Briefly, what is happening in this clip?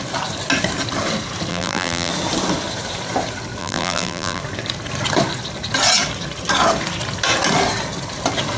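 Chicken pieces frying with spice masala in ghee and butter in a steel pot, with a steady sizzle, while a metal ladle stirs them, scraping and knocking against the pot at irregular moments.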